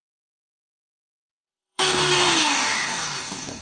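Silence for the first half, then an electric hand mixer's motor whine cuts in suddenly about halfway and falls steadily in pitch while fading as the motor winds down. The aquafaba has been whipped to stiff peaks and the mixer has been switched off.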